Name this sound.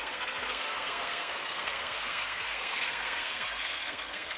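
firework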